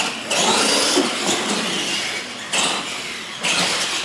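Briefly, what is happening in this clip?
Radio-controlled monster trucks driving hard, their electric motors and drivetrains whining as they surge up and down in speed, with tyres scrubbing on concrete and occasional sharp knocks.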